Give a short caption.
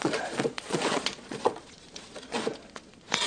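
Scuffle of two men grappling at close quarters: clothing rustling and crumpling, with scattered knocks and shuffling at uneven intervals.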